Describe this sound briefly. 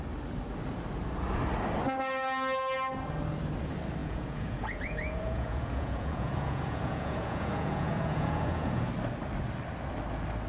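Convoy trucks driving past on a wet road, engines running under a steady hiss of tyres on the wet surface.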